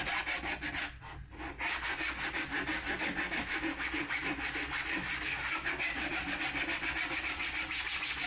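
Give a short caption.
Hand file scraping back and forth over the welded seam of a 3D-printed plastic IOM model yacht hull, fast continuous strokes smoothing the joint between the printed sections.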